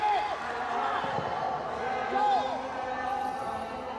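Dull thuds of feet and a wooden staff hitting a carpeted competition floor during a wushu staff routine, the heaviest thump about one and a half seconds in. Voices call out in the hall at the same time.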